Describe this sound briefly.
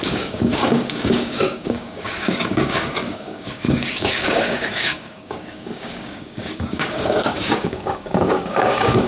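Handling noise from a rigid black watch box being opened and moved about on a wooden table: the lid and sleeve rubbing and scraping, with sharp clicks and knocks in irregular bursts and a few short pauses.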